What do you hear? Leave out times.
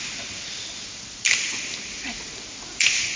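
Finger snaps keeping a slow, steady pulse.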